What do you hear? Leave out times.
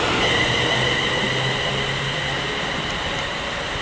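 Class 350 Desiro electric multiple unit moving away along the track, its rumble and a steady high whine fading as it recedes.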